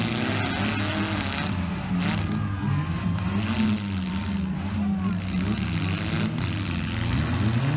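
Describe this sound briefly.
Several demolition derby cars' engines running and revving, their pitch rising and falling continuously.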